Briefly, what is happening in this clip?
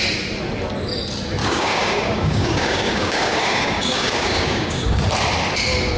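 Squash rally: repeated sharp hits of the ball against rackets and the walls, with the players' footwork on the court floor, ringing in a large hall, over a murmur of voices.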